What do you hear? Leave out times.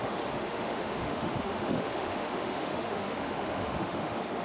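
Steady rushing noise of wind blowing on the microphone.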